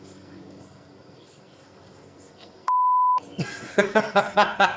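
A single steady high-pitched censor bleep of about half a second, about three seconds in, blanking out everything else. It is followed near the end by a man laughing in quick repeated bursts.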